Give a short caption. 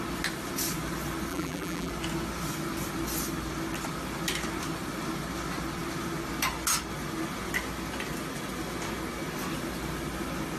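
A metal spoon clinking against small metal stew pots now and then as the stew is stirred, a few sharp clinks in all, over a steady hum from the gas burners and kitchen.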